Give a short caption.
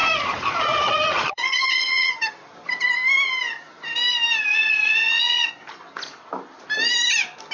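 Swamphen clucking in a rapid series of short notes.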